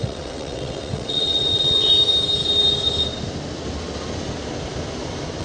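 Train running with a steady low rumble, and a high, thin steel-wheel squeal for about two seconds starting about a second in.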